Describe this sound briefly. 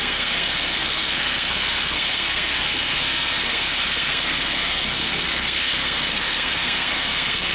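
Air hammer on a digger derrick truck drilling a power pole hole through solid rock, with the truck's engine running; a loud, steady, unbroken din.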